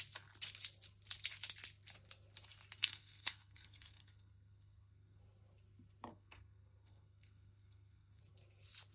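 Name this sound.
food preparation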